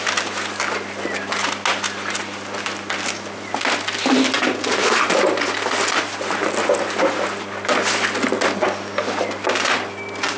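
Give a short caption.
Cloth, bedding and bags rustling and crumpling as supplies are gathered up and packed, with irregular scuffs and knocks, over a low steady hum.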